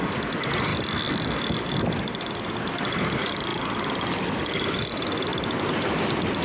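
Wind buffeting the microphone in a steady rush, with a few light knocks near the start and around one and a half seconds in.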